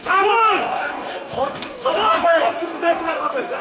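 Voices shouting in bursts over a kickboxing bout, with a few sharp smacks of strikes landing, the clearest near the start and about one and a half seconds in.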